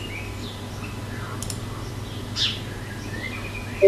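Computer mouse clicking faintly over a low steady hum, with a few faint high chirps. Near the end comes a quick run of three or four short tones, the loudest thing heard.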